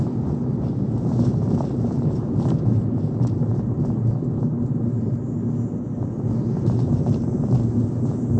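A car driving: steady low engine and road rumble, with a few faint clicks over it.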